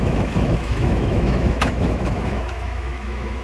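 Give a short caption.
Ride noise from a rickshaw in motion: a steady low rumble of the vehicle and road.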